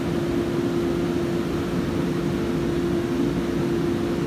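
Steady machinery hum with a constant mid-pitched tone, unchanging throughout.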